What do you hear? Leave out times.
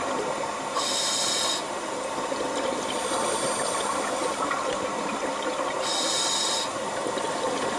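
Scuba regulator breathing heard underwater.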